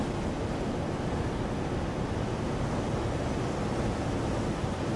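Steady rush of wind and road noise heard from inside a 1950 Buick Roadmaster convertible cruising at road speed, even and unbroken.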